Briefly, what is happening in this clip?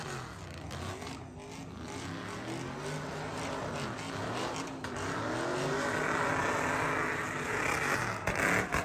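Chevrolet pickup truck engines revving hard, rising and falling again and again as the trucks spin donuts, over the hiss and screech of rear tires spinning on the asphalt in a burnout.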